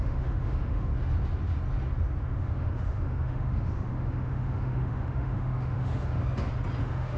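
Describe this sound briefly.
Tram rolling along its track: a steady low rumble.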